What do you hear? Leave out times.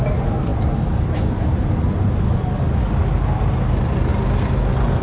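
Steady city-street din: a low rumble of traffic with the voices of a crowd of passers-by mixed in.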